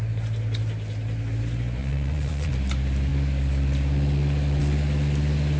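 An engine running steadily close by, its low hum stepping up slightly in speed about one and a half to two and a half seconds in and then holding, with a few faint clicks over it.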